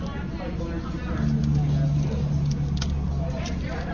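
Car engine idling, heard from inside the cabin as a steady low rumble, with faint voices outside the open window. A steady hum comes in for about two seconds in the middle, along with a few light clicks.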